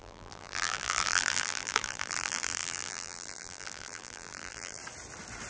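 Gravel poured out of a bucket onto a dirt footing pad: a steady rushing, rattling pour that starts about a second in and runs for several seconds, with a single knock about two seconds in.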